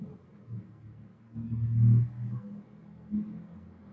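A low rumble that swells and fades unevenly, loudest about two seconds in.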